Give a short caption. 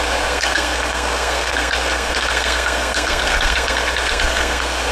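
Soft typing on a computer keyboard, a run of faint keystrokes.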